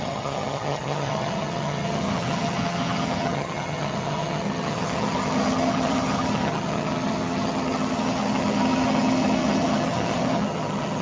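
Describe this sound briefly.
Caterham 420R race car's 2.0-litre Ford Duratec four-cylinder engine running hard at high revs through a racing lap, heard onboard with wind rush.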